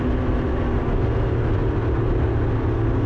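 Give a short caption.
Can-Am Ryker 900's three-cylinder engine running at a steady cruise, with constant wind and road noise over it.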